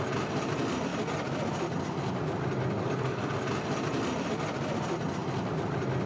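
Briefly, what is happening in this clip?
Electric tram running past at close range: a steady, loud running noise of wheels on rails.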